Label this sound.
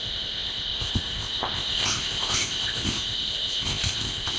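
crickets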